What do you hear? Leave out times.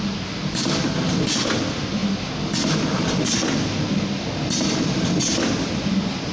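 Coretamp ZV-320L liquid packing machine running its cycle.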